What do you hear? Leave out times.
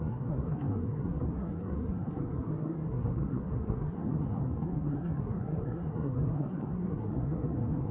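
Steady cabin noise of an Airbus A319 in flight on approach.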